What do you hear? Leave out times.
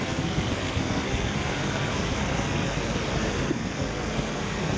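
Wind buffeting the camera microphone: a steady, dense rushing rumble with no distinct events.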